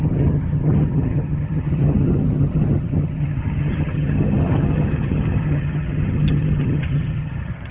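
Wind buffeting the microphone of a strap-mounted GoPro Hero 5 Session, mixed with the low rumble of a mountain bike's knobby tyres rolling along a concrete and dirt path. A few brief clicks or rattles from the bike come in the second half.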